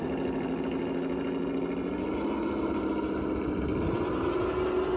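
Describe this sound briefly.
Traxxas TRX-4 High Trail RC truck's electric motor and gearbox whining as it drives, pulling a loaded trailer. The whine rises gradually in pitch as the truck picks up speed, with wind rumbling on the microphone underneath.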